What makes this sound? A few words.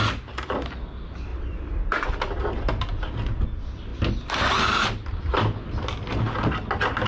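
cordless drill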